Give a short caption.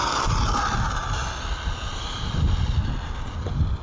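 Rush of air and road noise picked up by a camera riding on a fast RC car.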